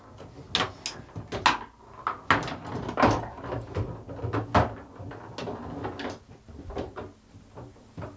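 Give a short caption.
Table football game: the ball being struck by the figures on the metal rods, with quick, irregular knocks and clacks.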